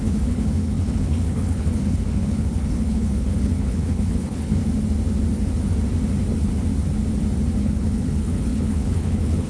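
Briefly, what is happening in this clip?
Passenger ferry under way: a steady low rumble of its engines, with the rush of the wake and wind at the open stern.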